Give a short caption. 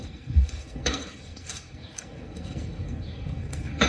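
A few light clicks and taps from onion slices being handled on a plastic cutting board, with the faint rustle of dry onion skin peeled off by hand.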